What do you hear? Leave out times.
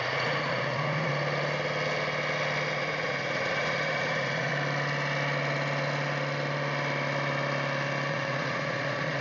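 International 4786 four-wheel-drive tractor's diesel engine running steadily under load while pulling a disc harrow.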